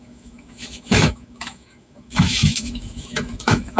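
A few sharp knocks and clacks from objects being handled on a workbench, with a short scraping rustle in the middle: one knock about a second in, the rustle around two and a half seconds, and two more knocks near the end.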